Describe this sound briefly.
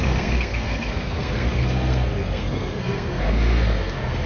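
Indistinct voices of a gathered crowd outdoors over a constant low rumble.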